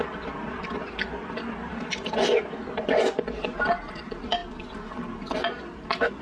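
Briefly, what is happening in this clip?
Close-miked eating sounds: wet chewing and mouth smacks on a mouthful of boiled egg, with sharper slurps of sauce from a spoon.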